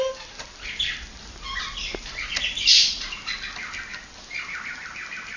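A pet bird chirping and twittering in quick short notes, with a louder sharp sound about three seconds in.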